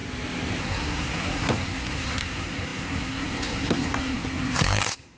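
A few sharp metallic clicks as the negative battery terminal clamp is fitted onto its post, then a cordless power tool runs in a short burst near the end, tightening the terminal nut.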